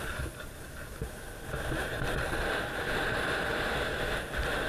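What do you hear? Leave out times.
Skis sliding and scraping over packed snow during a downhill run, with wind rushing over the action camera's microphone.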